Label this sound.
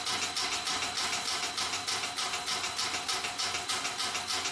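extruder machine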